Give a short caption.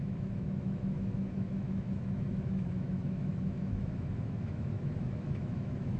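Towbarless aircraft pushback tug's engine running steadily.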